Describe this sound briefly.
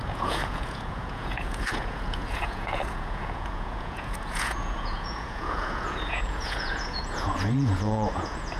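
Footsteps on a bark-mulch and leaf-litter path.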